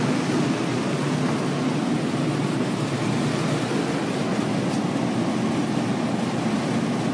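Walk-in cooler's refrigeration fans running with a steady, even drone.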